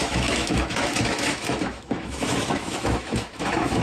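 Plastic packaging and haul items rustling, crinkling and clicking as they are rummaged through, in a dense, irregular run of small crackles and taps.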